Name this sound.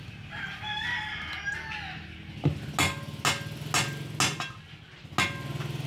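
spoon on bowl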